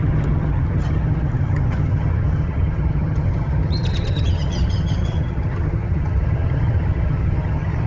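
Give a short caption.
Steady low rumble of a car driving slowly, with birds chirping outside.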